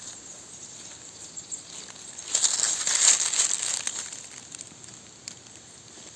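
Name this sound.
leaves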